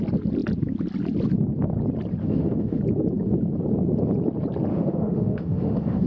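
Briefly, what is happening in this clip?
Wind buffeting the microphone over water, with splashes from kayak paddle strokes coming and going.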